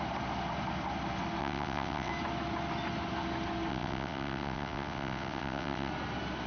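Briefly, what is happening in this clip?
Dump truck's diesel engine running steadily while the hydraulic hoist raises the bed to tip a load of sand.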